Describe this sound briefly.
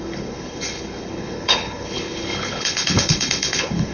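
Stainless steel kitchen pots being handled, with several sharp knocks and clinks.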